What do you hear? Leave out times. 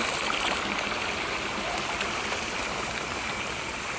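Steady rush of running, splashing pond water.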